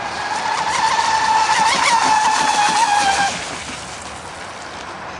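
RC racing boat's motor running at full speed as the boat passes close by: a steady high-pitched whine over the hiss of spray. It grows louder, then drops away sharply about three and a half seconds in.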